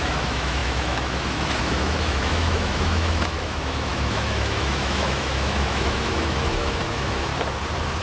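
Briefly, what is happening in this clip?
Steady rushing, splashing water from racing K4 kayaks, four paddlers to a boat stroking hard, mixed with wind rumble on the microphone.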